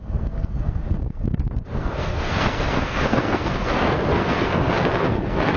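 Wind buffeting a helmet-mounted camera's microphone on a galloping horse, turning into a harsh, full rush about one and a half seconds in.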